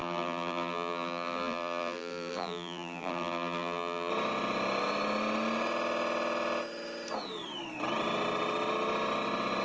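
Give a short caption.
Simulated Detroit Diesel engine sound from an ESP32 RC engine sound controller, played through two small speakers.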